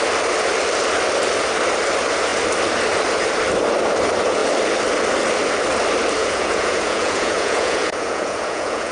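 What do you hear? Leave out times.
Steady hiss of rain falling during a thunderstorm.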